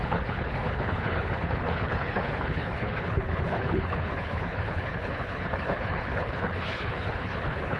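Steam mill machinery running: a steady mechanical rumble with scattered small knocks and clatter, on an old 1966 recording.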